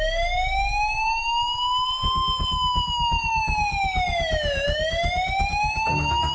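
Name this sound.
siren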